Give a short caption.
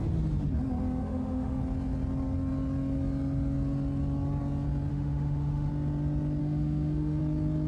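Car engine heard from inside the cabin, accelerating hard and climbing in pitch through the gears.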